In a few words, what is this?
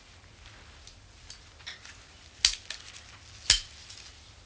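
clicks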